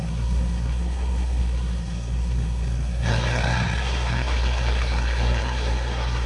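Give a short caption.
A 2022 BMW M340i's B58 turbocharged inline-six starts up through a freshly installed Tactic Motorsports stainless valved cat-back exhaust.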